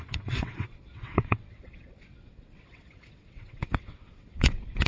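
Water sloshing in a small inflatable kiddie pool, broken by several sharp splashes and knocks as a baby plays in the water. The loudest come about four and a half seconds in.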